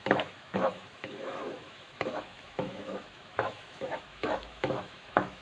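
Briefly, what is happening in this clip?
Strips of tempe deep-frying in a wok of hot oil: a steady sizzle and crackle, with a spatula stirring through them and knocking and scraping against the pan in frequent sharp clicks.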